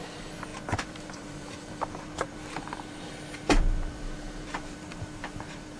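Handling noise from a handheld camera being moved about: scattered light clicks and a dull knock nearly three and a half seconds in, over a faint steady hum.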